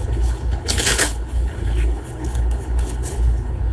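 Rustling and handling of unboxing: a camcorder being drawn out of its fabric pouch and the cardboard box and papers being moved, with a louder rustle about a second in, over a steady low rumble.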